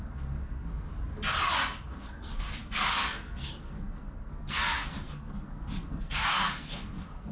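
A crow cawing four times, short harsh caws about a second and a half apart, with a few faint ticks in between.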